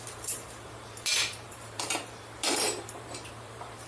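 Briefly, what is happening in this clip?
Metal kitchenware clattering as rotis are cooked on a gas stove: steel tongs and an iron tawa clink and knock against the stove and pans. The sharp clinks come scattered.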